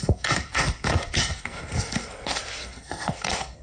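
A deck of Oracle du Soleil levant cards shuffled by hand, giving a run of short, irregular clicks and taps of card edges, thinning out in the middle and picking up again near the end.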